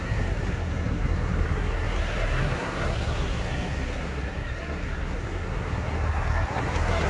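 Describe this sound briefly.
Vintage tractors driving past one after another, their diesel engines running with a steady low rumble that swells and fades as each one goes by.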